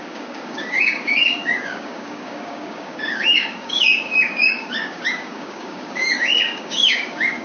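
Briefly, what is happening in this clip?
Cockatiel singing.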